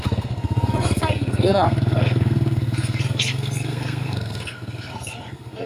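Motorcycle engine running steadily at an even pitch, then cutting out about three-quarters of the way through.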